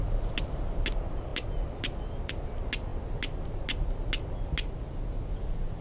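Flint struck against a steel striker: about ten sharp clicks, roughly two a second, that stop near the middle. These are the strikes that throw sparks onto tinder to start a fire.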